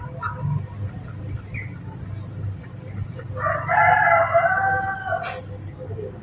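A rooster crowing once, a single call of nearly two seconds starting about three and a half seconds in, over a faint steady high whine that stops about halfway through.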